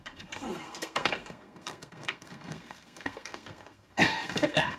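A bundle of plastic-sheathed electrical cables rustling, scraping and knocking as it is hauled up the wall and through the ceiling framing by hand, with a louder burst of scraping about four seconds in.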